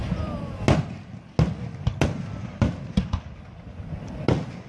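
Aerial fireworks bursting overhead: a quick, uneven series of sharp bangs, about eight in five seconds, each trailing off in a low rumble.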